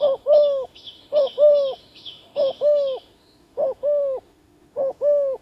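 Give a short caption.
Spotted doves fighting on the ground: wings flap and beat against each other in sharp claps.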